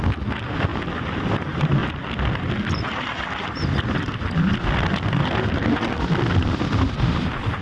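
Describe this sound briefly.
Road and wind noise from a moving vehicle: a steady rush of wind on the microphone over the vehicle's running.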